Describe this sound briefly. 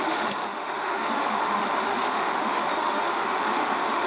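Steady running noise of heavy equipment's engine at a work site, an even drone with no change in pace.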